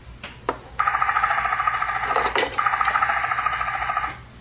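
Battery-powered toy train's small motor and gears whirring steadily for about three seconds, starting about a second in and stopping near the end. A few sharp clicks come just before it starts and twice in the middle.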